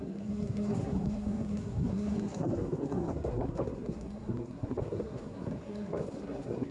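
Stick-welding arc from a Yamatec ARC400 welder crackling irregularly as the electrode burns, with wind buffeting the microphone. A steady low hum runs beneath, dropping out about two seconds in and returning later.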